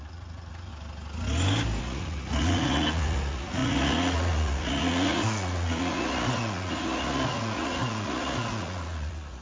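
Ford F-1000 XLT turbo diesel engine idling, then revved in a rapid series of throttle blips, each rev rising and falling in pitch. Near the end it drops back and the sound fades.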